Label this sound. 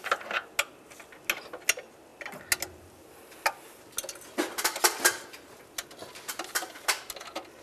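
torque wrench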